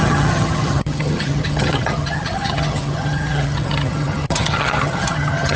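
Domestic chickens clucking in the background: several short calls that rise and fall in pitch. Near the end comes a brief rustle of bean sprouts being handled.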